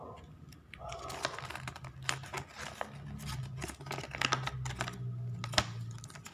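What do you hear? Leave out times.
A folded paper checklist sheet being unfolded and handled.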